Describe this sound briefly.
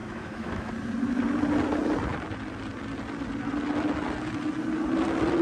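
Motorcycle engine under way, its note climbing steadily as the bike accelerates.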